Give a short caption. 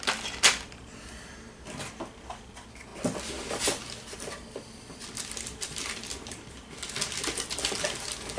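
Packaging being rummaged through in a cardboard box.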